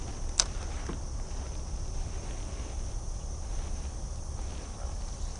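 A single sharp click a little under half a second in, like a spinning reel's bail snapping shut after a cast, over a faint steady hiss and low rumble.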